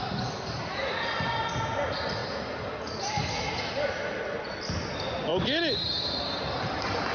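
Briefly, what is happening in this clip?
Indoor basketball game sounds echoing in a large gym: a ball dribbling on the hardwood court, short squeaks of sneakers, and players' and spectators' voices and shouts.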